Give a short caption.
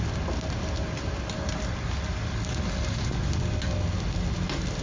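Chicken yakitori skewers sizzling over glowing charcoal in a commercial charcoal grill: a steady hiss with scattered sharp pops and crackles.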